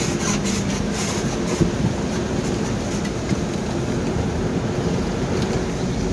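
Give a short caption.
Car driving slowly along a dirt track, heard from inside the cabin. The engine runs with a steady note and the tyres crunch over the track.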